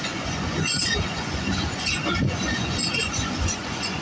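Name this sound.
train wheels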